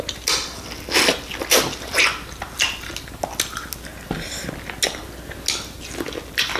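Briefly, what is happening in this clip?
Close-miked mouth sounds of a person eating sauce-soaked boiled corn and potato.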